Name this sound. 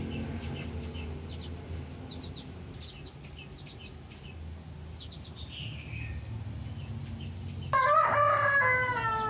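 rooster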